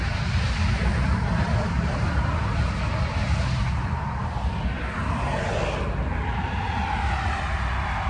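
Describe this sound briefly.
Freight train rolling by: empty covered hopper cars with a steady low rumble of steel wheels on rail.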